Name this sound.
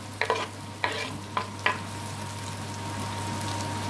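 frying onions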